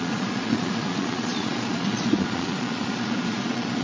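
Steady vehicle engine and road noise: an even hiss over a low hum, holding one level.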